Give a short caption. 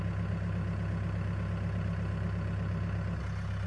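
Mahindra compact tractor's diesel engine running steadily as the tractor drives with a load on its front loader. The engine grows steadily louder as it comes closer.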